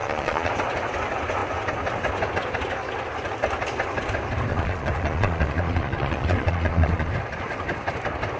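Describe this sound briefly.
Case 20-40 tractor's two-cylinder engine working under load while pulling a six-bottom plow, a continuous clattering run.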